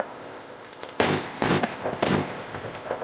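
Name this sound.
fireworks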